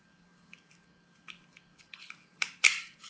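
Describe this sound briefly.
Small plastic and metal parts of a Porsche 944 power seat switch being handled and pressed together by hand.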